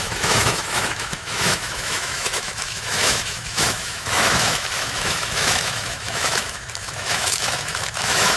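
Thin plastic bag crinkling and rustling in irregular bursts as it is handled and opened.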